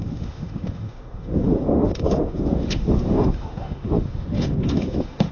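Scattered knocks and clicks from a fish being handled in a rubber landing net on a plastic fishing kayak, over a steady low rumble of wind on the microphone.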